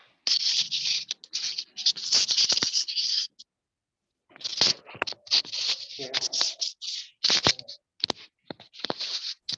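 Stop-start bursts of scratchy rustling and rubbing noise, like something being handled close to the microphone, broken by short pauses.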